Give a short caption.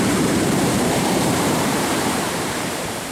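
Sea surf washing up the sand as foam.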